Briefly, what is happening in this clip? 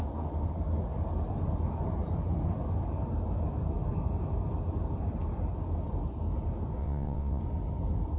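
Cabin noise inside an Airbus A320-214 in flight: a steady low rumble of airflow and its CFM56-5B engines, with a faint steady hum over it.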